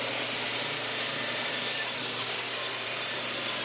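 Band saw running steadily: an even hiss over a constant low hum.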